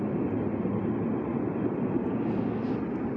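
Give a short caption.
A Berlin U-Bahn train with three-phase AC traction motors (a "Drehstromer") pulling out of an underground station.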